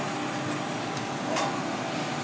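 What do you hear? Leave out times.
Kitchen scissors snipping through porcupinefish skin and flesh, a few short sharp clicks of the blades.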